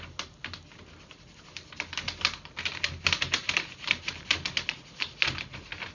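A pen scribbling quickly back and forth on paper, colouring in a drawn number, at several strokes a second. There is a short lull about half a second in, then denser strokes.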